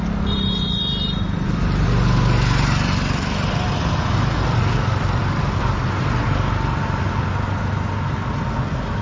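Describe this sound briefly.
Road traffic on a bridge.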